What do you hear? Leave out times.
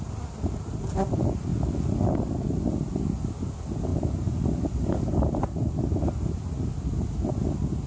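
Dense, steady buzzing of a honey bee colony on an opened hive.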